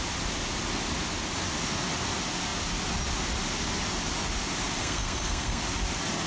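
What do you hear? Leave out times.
Steady rushing noise of a waterfall.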